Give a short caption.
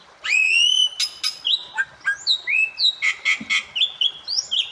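Bali myna calling.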